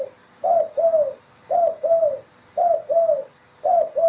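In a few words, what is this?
dove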